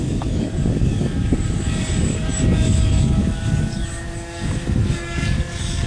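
Radio-controlled model airplane flying overhead at a distance, its motor and propeller a steady drone whose pitch sinks slowly, under a low rumble of wind on the microphone.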